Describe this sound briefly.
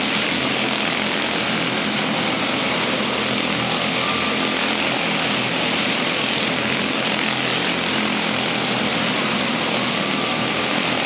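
A pack of quarter midget race cars running flat out around an indoor track, their small single-cylinder engines blending into one steady, continuous buzzing drone that echoes in the large hall.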